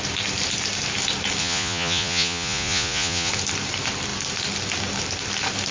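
Hot coconut oil sizzling in a cast-iron kadai as chopped ginger and whole dried red chillies fry in it, with frequent irregular sharp crackles and pops over a steady hiss.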